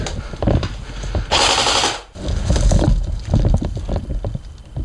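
Footsteps and dry brush and leaf litter rustling against the moving player, with a scatter of short knocks and snaps. About one and a half seconds in, a loud rushing burst lasts under a second.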